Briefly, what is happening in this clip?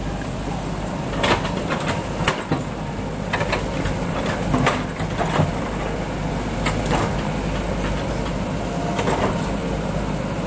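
Crawler excavator's diesel engine running steadily under load while the steel bucket digs and scrapes through soil and rocks, with frequent irregular clanks and knocks of rock against steel.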